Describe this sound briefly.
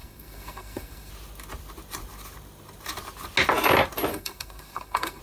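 Irregular clicks, taps and rattles of small parts and hand tools being handled while a chainsaw's switch and casing are taken apart.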